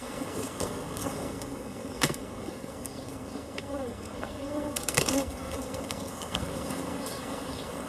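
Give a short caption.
Honeybees buzzing in a steady, dense hum around an opened hive, with a few sharp clicks and knocks scattered through.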